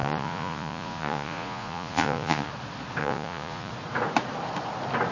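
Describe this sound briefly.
A few sharp clicks and knocks as a wet-wipe canister is handled and a wipe is pulled out of its top, over a steady outdoor background hiss.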